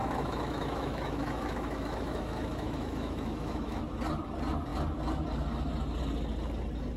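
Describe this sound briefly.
Scania 113 truck's 360 hp inline-six diesel running steadily at low revs, near idle.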